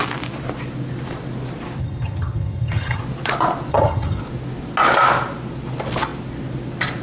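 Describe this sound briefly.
Pillsbury tube of refrigerated crescent-roll dough being opened: the paper wrapper crinkles and tears in a quick run of rustles.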